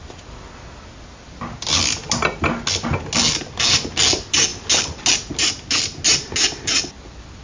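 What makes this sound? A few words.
ratchet wrench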